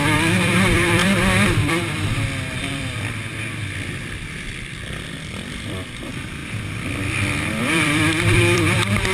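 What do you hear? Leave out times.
Suzuki RM two-stroke motocross bike's engine revving up and down as it is ridden hard, the pitch rising and falling with the throttle through the gears.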